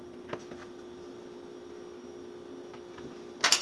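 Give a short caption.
A measuring cup and utensils clinking and scraping against a flour container and a ceramic mixing bowl as flour is measured in. The sound comes in about five short bursts of clinks and quick rattles.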